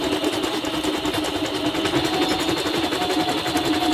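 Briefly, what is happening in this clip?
YOKO computerized embroidery machine stitching a design, the needle running at a steady fast rate.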